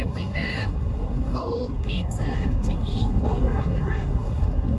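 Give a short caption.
A woman talking over the steady road and engine noise inside the cab of a moving pickup truck.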